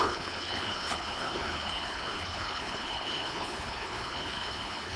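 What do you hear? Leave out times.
A person moving through brush and undergrowth at night.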